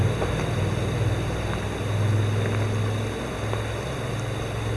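Footsteps crunching faintly on loose shale and gravel, over a steady low hum.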